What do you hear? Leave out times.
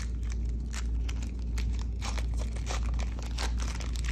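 Hands tearing open and crinkling the wrapper of a Topps Heritage baseball card pack.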